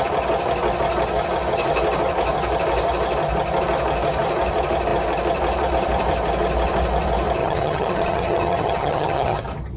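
Electric sewing machine running steadily at stitching speed, stopping suddenly near the end.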